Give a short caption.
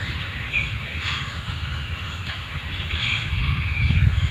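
Birds chirping now and then, short high calls several times, over a steady low rumble.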